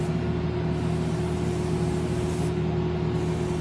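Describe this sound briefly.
Room tone: a steady low hum with no other distinct sound.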